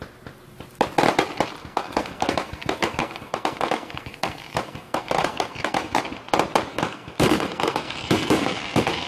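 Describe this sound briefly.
Aerial fireworks going off in a dense, rapid string of sharp bangs and crackles. A few faint pops come first.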